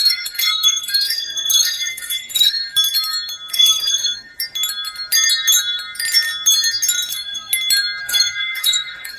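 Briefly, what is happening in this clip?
Wind chimes ringing continuously, many high-pitched chime tones struck irregularly and overlapping.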